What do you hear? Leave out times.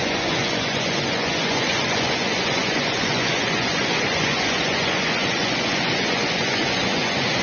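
Shallow river water running and rippling over rocks, a steady even rush.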